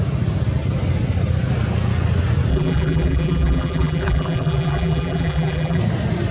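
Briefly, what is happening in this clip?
Steady low road-traffic rumble.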